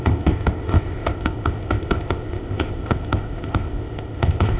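A stylus clicking and tapping on a pen tablet while capital letters are handwritten. It makes a quick, uneven run of quiet clicks, several a second, with a short pause about two and a half seconds in.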